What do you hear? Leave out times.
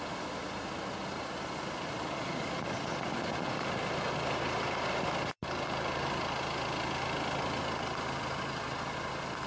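Volkswagen Golf TDI turbo-diesel engine idling steadily.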